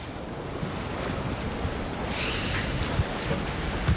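Ocean surf: a steady rush of waves on a shore, with one wave washing in more loudly a little past halfway.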